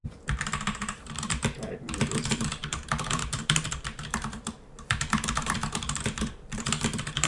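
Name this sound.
keyboard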